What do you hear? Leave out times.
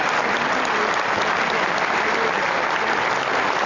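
Large audience applauding steadily, a dense, even clapping that fills the hall.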